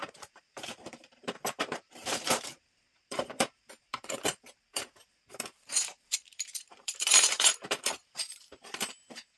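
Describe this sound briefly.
Metal cutlery and kitchen utensils clinking and rattling as they are set one after another into a plastic cutlery tray in a kitchen drawer.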